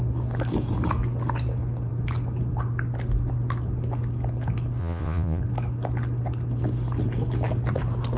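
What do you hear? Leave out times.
French bulldog chewing and crunching food, a long run of small irregular crunches and mouth clicks, over a steady low hum.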